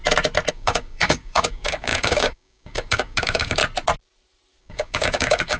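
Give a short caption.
Rapid computer-keyboard typing clicks in three quick bursts, with short pauses between them.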